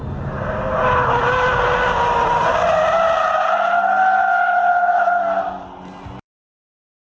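Toyota GT86 on a race track: a low engine rumble, then from about a second and a half in a long, slightly wavering tyre squeal as the car slides through a corner. The squeal fades near the end, and the sound cuts off abruptly about six seconds in.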